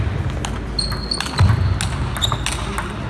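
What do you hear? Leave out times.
Table tennis rally: the ball clicking off rackets and table.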